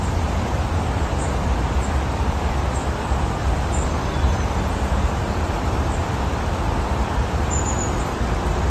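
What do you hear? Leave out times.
Outdoor ambience.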